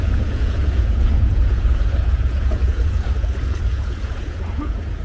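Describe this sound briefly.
Wind buffeting the camera microphone: a low rumble that gradually dies down.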